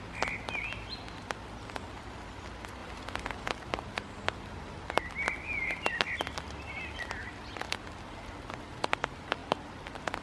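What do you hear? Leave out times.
Irregular sharp taps of a great tit's beak pecking at a hawk-moth caterpillar pinned to the ground. Brief high chirping bird calls come in several times.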